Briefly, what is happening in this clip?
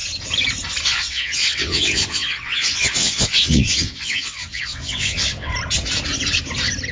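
Budgerigars chirping and squawking in a dense, rapid, continuous chatter.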